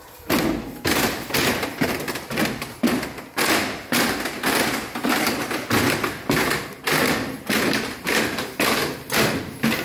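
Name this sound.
footsteps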